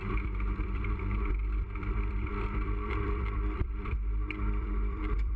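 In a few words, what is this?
wind noise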